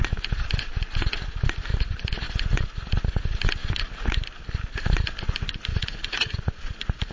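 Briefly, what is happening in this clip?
Mountain bike rattling down a rough, leaf-strewn trail: a dense run of clicks and knocks from the bike jolting over bumps, with the tyres crackling through dry leaves. A low rumble, wind on the camera's microphone, runs underneath.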